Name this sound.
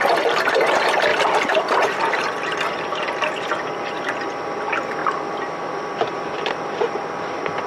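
water pouring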